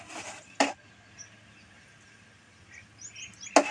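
Plastic salt packet crinkling and a sharp click as it is handled and poured, the loudest crinkle near the end, with a few faint bird chirps in the quiet between.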